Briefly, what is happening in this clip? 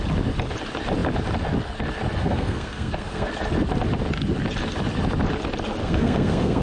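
Wind buffeting the microphone, a continuous rumble with uneven gusts.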